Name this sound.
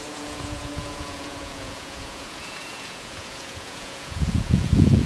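wind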